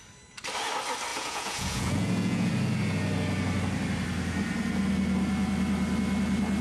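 Mercedes-Benz E55 AMG's supercharged 5.4-litre V8 (M113K) cranked and fired about half a second in, settling within another second into a loud, steady idle. It is the first start on fresh one-step-colder spark plugs, fitted to cure a misfire on cylinder 4.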